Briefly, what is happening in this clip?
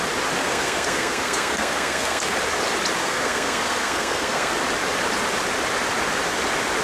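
Shallow rocky river running steadily, an even rush of water over stones.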